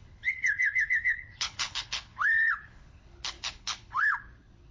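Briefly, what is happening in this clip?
White-rumped shama singing.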